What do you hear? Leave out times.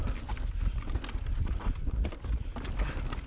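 Mountain bike descending a dirt trail at speed: tyres running over dirt and rocks and the bike rattling with a constant clatter of small knocks, with wind rumbling on the microphone.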